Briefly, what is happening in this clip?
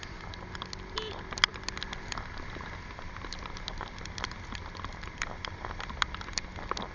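Raindrops ticking sharply and irregularly on a handlebar-mounted camera on a moving Yamaha scooter. Under them runs a steady rush of wind, tyres on the wet road and the scooter's engine.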